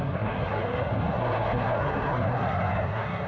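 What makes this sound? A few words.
jet airliner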